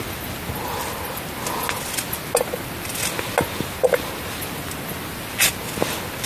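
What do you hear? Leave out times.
Knife cutting through a green capsicum held in the hand over a steel bowl: about half a dozen sharp, crisp clicks at uneven intervals, over a faint steady hiss of rain.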